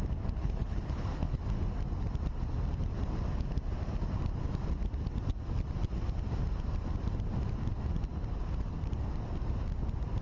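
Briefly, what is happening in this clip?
Wind noise from the airflow over a camera microphone mounted on a hang glider in flight: a steady, loud, low rushing with no engine or beeps.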